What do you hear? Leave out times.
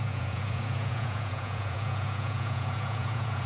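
Chevrolet El Camino's carbureted V8 idling steadily, heard up close with the hood open.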